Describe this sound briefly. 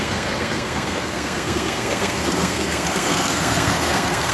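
Lionel tinplate toy trains running on three-rail tinplate track.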